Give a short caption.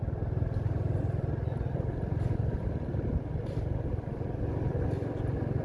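Motorbike engine running steadily while riding, with wind and road noise on the microphone.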